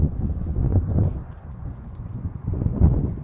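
Irregular low rumbling of wind buffeting and handling noise on a handheld phone's microphone, rising and falling unevenly.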